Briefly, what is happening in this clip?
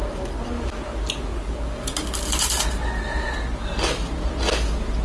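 Close-up crunching of crispy fried rice being bitten and chewed: sharp crackles.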